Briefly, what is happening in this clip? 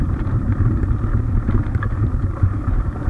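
Mountain bike riding along a dirt forest singletrack, heard from a camera carried on the bike or rider: a steady low rumble of tyres on the trail and wind on the microphone, with frequent sharp knocks and rattles as the bike goes over bumps.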